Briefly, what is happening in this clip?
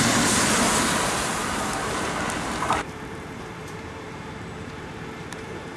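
Kintetsu limited express electric train passing through the station on the far track.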